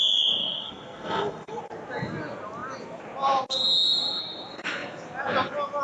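Wrestling referee's whistle blown once for about a second to restart the bout, then a second, longer whistle blast about three and a half seconds in, among shouting voices in an echoing gym.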